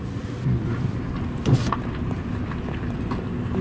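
A car's engine idling, heard inside the cabin as a steady low hum, with one brief sharp noise about two seconds in.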